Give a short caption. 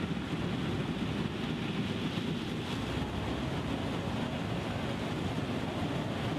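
Case IH 8230 Axial-Flow combine harvesting corn, with several tractors running alongside it: a loud, steady mix of engine and machinery noise.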